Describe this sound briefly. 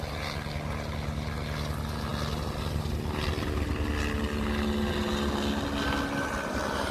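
Steady low rumbling roar from the Fagradalsfjall volcano's erupting lava cone as it spatters lava from its top.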